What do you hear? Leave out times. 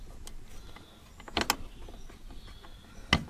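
Scattered sharp metallic clicks and taps, irregular and with quiet gaps, as a hand tool works the lower end of a tractor's throttle cable free from its mounting under the cab.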